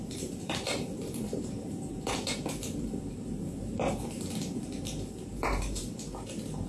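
Four sharp clicks, roughly a second and a half apart, over faint room tone; the loudest comes about four seconds in.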